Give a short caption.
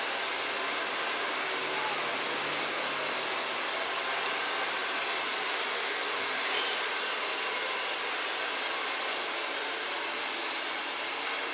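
A steady, unbroken rushing hiss at an even level.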